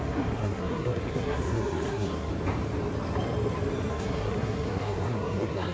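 Airport moving walkway running: a steady mechanical rumble with a low hum, with no breaks or sudden sounds.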